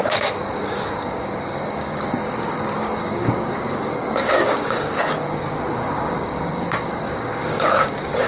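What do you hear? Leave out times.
A spoon dolloping mashed potato into a glass casserole dish: faint, scattered taps and clicks of the spoon against the glass.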